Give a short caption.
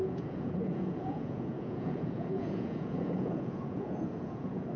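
Electric commuter train running on the line, heard from inside the front car: a steady rumble with repeated knocks as the wheels pass over rail joints.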